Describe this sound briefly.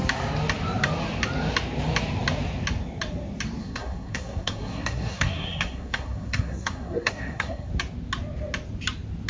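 Antique German owl-shaped pendulum wall clock ticking steadily.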